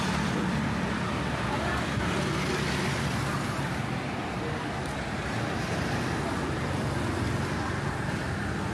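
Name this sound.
traffic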